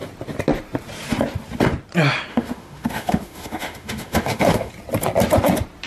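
A serrated knife scraping and sawing through packing tape on a cardboard box, with the tape crackling and the cardboard rustling and knocking in a rapid run of short, sharp sounds, busiest about two thirds of the way in.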